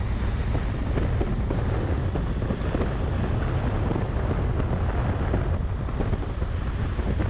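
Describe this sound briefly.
Loud, steady wind noise on the microphone of a moving motorcycle, with the bike's engine and tyres running underneath at road speed.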